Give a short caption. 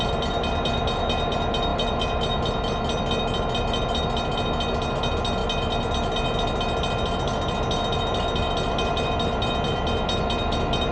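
EMD GP9 diesel-electric locomotive's 567 two-stroke diesel engine running steadily at low power, with an even, unchanging hum.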